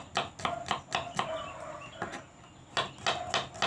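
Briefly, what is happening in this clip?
Knife chopping vegetables on a cutting board.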